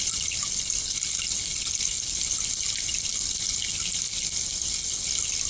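Rainstick: a faint, steady trickle of its filling falling inside, a fine high hiss dotted with tiny ticks, like light rain.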